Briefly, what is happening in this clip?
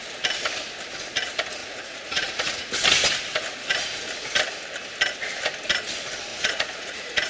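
Antique hopper-cooled hit-and-miss gas engines running: an irregular clatter of sharp clicks and ticks.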